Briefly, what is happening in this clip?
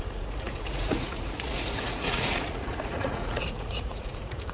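Small 1/10-scale RC crawler driving over rough ground, its electric motor and gears running.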